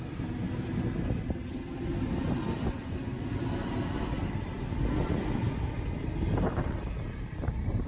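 Sydney Trains Waratah double-deck electric train running close past, a loud steady rumble of steel wheels on rail. From about six and a half seconds in, a run of quick clicks of wheels over rail joints joins it.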